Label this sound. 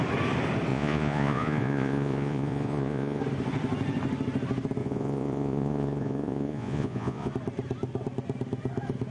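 vehicle engine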